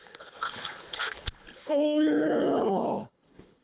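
A man's long strained grunt, steady and then falling in pitch, from the effort of lifting a heavy lake trout out of an ice-fishing hole. Before it come rustling and scuffling noises and a sharp click.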